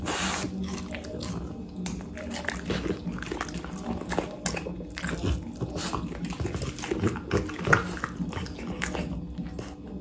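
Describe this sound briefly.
French Bulldog biting and chewing strips of raw red bell pepper, giving irregular wet crunches and mouth smacks.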